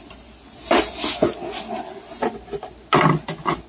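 Small plastic toy figures and accessories being handled and set down on a wooden tabletop: a few light clicks and taps, one about a second in and a short cluster around three seconds in.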